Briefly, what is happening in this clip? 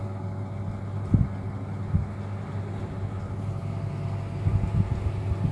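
A steady low hum with several faint steady tones above it, like a running fan or electrical appliance, broken by a few short soft low thumps.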